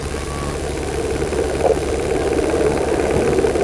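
A steady, unchanging motor-like hum with hiss, with no distinct events in it.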